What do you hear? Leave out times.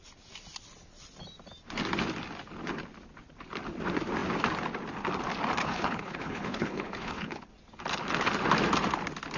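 Black plastic tarp crinkling and rustling as it is handled and pulled into place.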